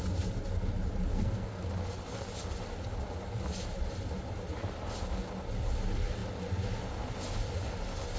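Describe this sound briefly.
Wind buffeting the microphone in an irregular low rumble that swells and falls, over a steady low hum of the ship's machinery.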